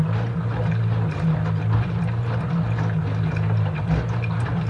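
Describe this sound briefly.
LG F13D9NC front-loading washing machine tumbling its drum during the main wash: the direct-drive motor hums steadily while wet laundry sloshes and falls through the water.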